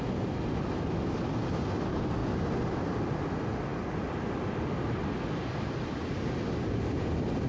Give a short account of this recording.
Sound of the waves, On the beach, Zoom H2n MS+XY